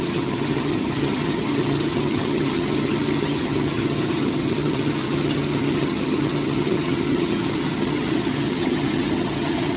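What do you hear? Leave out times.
A steady mechanical drone, as of a fan or motor, runs unchanged throughout, with a faint sizzle from skewered meat cooking on an electric grill plate.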